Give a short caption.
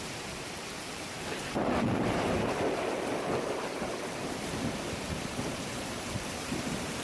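Heavy rain pouring steadily in a thunderstorm.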